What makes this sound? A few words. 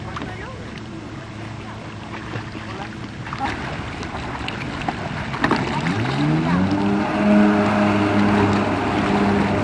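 jet ski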